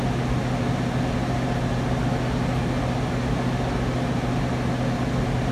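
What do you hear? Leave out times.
Spirit box sweeping through radio frequencies, giving a steady hiss of static with a low hum underneath.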